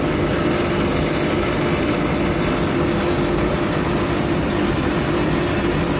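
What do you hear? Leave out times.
Aquarium filter pump running: a steady hum with a constant wash of moving water.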